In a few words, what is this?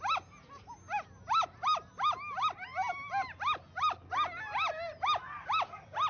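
sled dogs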